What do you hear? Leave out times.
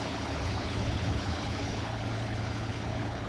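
Steady low drone of a passenger train standing at a station, its diesel locomotive idling.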